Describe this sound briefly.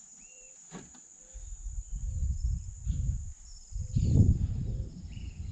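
Steady high-pitched buzzing of insects.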